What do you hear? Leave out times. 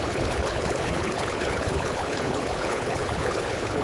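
Shallow floodwater running and trickling steadily over stones and mud.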